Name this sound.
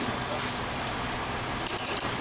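metal clinks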